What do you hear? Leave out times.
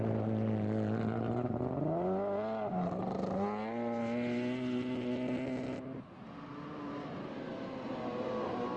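Lada rally cars' four-cylinder engines revving hard through a gravel corner, the pitch climbing and dropping with throttle and gear changes.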